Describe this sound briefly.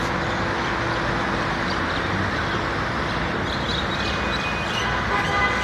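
Street traffic: cars driving past.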